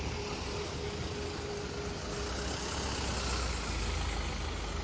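Street traffic, with a delivery truck's engine running close by as a steady low rumble.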